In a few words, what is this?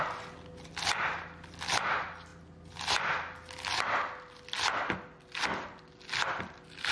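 knife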